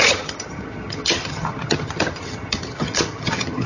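Cardboard box flap pulled free of its sealing sticker, with a short ripping sound at the start, then scattered light clicks and taps as the card box's lid is opened and handled.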